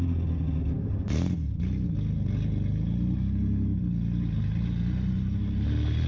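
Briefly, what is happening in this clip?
2001 Ford AU Falcon drift car's engine and exhaust on the move. It revs up through the gears.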